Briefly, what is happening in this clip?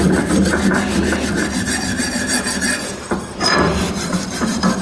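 Hand wire brush scrubbed back and forth over the rusty steel blade of a kukri, scraping off loose rust in rapid, uneven strokes.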